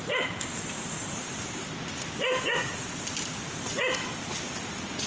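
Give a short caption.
A dog barking.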